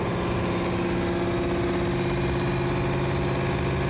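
Boat engine idling steadily, an even hum at an unchanging pitch, heard inside the boat's cabin.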